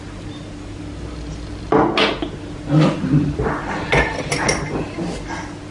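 Off-screen kitchen clatter: a few sharp clinks and knocks of dishes, cutlery or jars being handled on a counter, the loudest about one and a half seconds in and more over the following three seconds, over a low steady hum.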